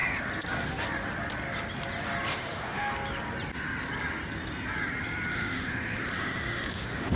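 Crows cawing over outdoor background noise, with a few faint clicks. A much louder sound cuts in abruptly near the end.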